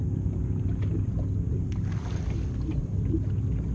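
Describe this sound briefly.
A boat's motor running with a steady low hum, with scattered small knocks over it.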